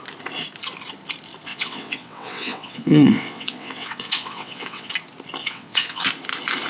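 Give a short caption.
Chewing and biting on snow crab meat, with crisp clicks and crackles as the crab shell is picked apart by hand.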